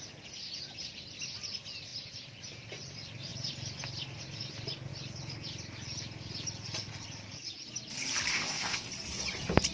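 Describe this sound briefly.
Birds chirping.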